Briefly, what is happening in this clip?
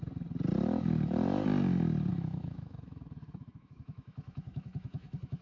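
Hero Splendor's single-cylinder four-stroke engine running through an aftermarket exhaust, idling with a rapid, even popping beat.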